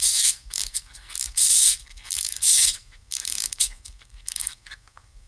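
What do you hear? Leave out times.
Wind-up toy being wound with about a dozen short, uneven twists of the key.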